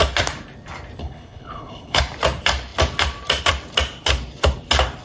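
Cucumber being slid back and forth across a stainless-steel mandoline slicer's blade, each stroke a sharp clack, about three to four a second. The strokes pause for about a second and a half, then start again about two seconds in.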